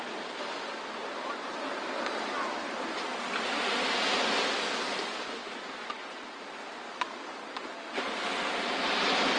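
Ocean surf washing onto a sandy beach. It is a steady rush of breaking waves that swells up twice, about three and a half seconds in and again about eight and a half seconds in. A few faint sharp clicks sound in between.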